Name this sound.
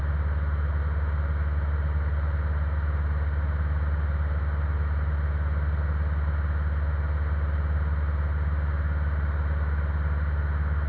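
airplane engine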